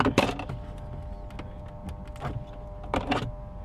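Screwdriver clicking and scraping against the plastic centre-console trim while a Torx screw is backed out. A few scattered clicks, the loudest cluster just after the start, over a steady hum.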